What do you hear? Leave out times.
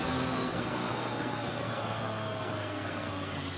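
Motorcycle engine with wind rush, heard from a helmet-mounted camera while riding on a track.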